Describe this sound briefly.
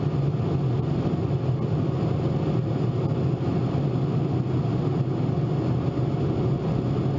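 A radio-control model jet's engine running steadily at idle, heard close up through the airframe-mounted camera.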